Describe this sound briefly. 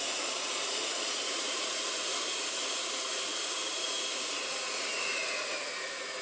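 Electric hand mixer running steadily with a high motor whine, its beaters mixing soft margarine, sugar and eggs into cake batter.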